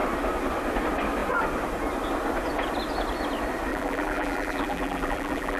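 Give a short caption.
LNER K1 2-6-0 steam locomotive 62005 and its train running away into the distance: a steady rail rumble with occasional clicks of wheels over rail joints, slowly fading.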